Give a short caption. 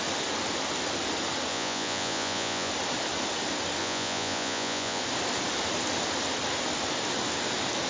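Heavy rain pouring steadily onto flooded ground, splashing into standing water: an even, unbroken hiss.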